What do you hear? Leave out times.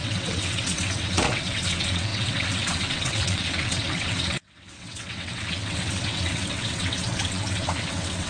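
Sliced pork frying in a wok of hot oil, a steady dense sizzle over a low rumble.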